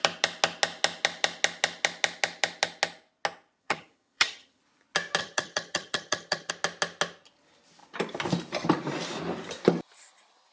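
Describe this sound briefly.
Light hammer taps driving an engraving graver into a steel plate clamped in a bench vise.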